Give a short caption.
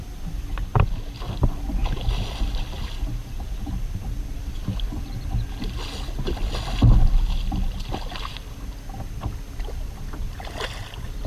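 Water and wind sounds around a plastic fishing kayak, with repeated knocks and splashes as a small redfish is played and lifted aboard.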